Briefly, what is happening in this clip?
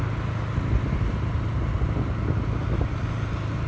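Motorcycle running at a steady cruising speed with wind rushing over the microphone: a steady low hum under a rushing noise.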